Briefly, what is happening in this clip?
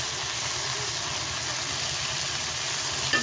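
Pork belly strips frying in a pot of hot oil on a gas ring: a steady sizzle.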